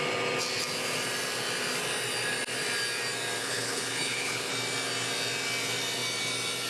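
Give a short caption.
Table saw and dust collector running steadily.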